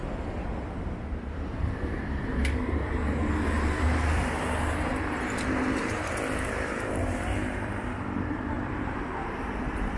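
Street traffic with a motor vehicle passing close by: its engine and tyre noise swell about three and a half seconds in and fade again a few seconds later.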